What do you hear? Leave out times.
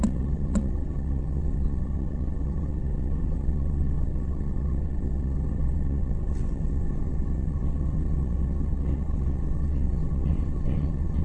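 Rear-loader garbage truck's diesel engine running steadily at the curb, with a steady high whine over the low hum.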